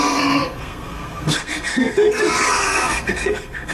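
A man's loud, forceful gasping breaths, a hissy rush of air at the start and again about halfway through, mixed with a man's chuckling laughter.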